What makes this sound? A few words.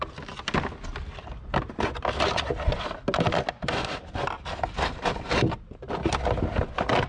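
handling noise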